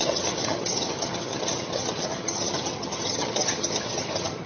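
A metal utensil scraping and clinking against a stainless steel mixing bowl. It is stirring a wet sauce of mayonnaise, ketchup and oil in quick, continuous strokes.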